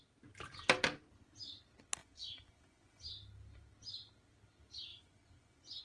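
A ladle clinking against the cooking pot as vegetable soup is scooped out: a sharp double clink about half a second in and another a little later. A bird chirps in short repeated notes about once a second.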